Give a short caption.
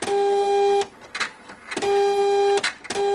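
Pitney Bowes DM100 postage meter purging its ink system after a new print head and ink tank are fitted.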